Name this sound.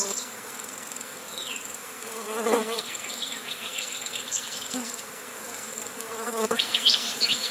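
fly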